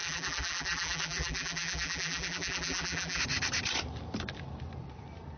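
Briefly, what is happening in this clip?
Brake caliper slide pin being hand-sanded with a piece of sandpaper.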